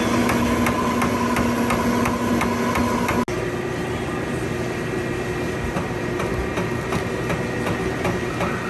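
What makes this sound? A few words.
knocking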